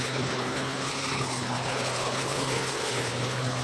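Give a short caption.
International Harvester tractor's diesel engine running flat out while pulling a weight-transfer sled.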